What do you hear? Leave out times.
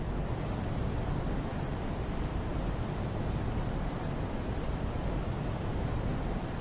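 A steady, unchanging hiss of noise like heavy rain or a waterfall, a water-themed texture in a sound-sculpture composition.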